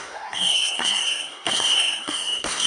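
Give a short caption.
Consumer fireworks going off: a high, wavering whistle that breaks off and starts again several times, cut through by a string of sharp bangs.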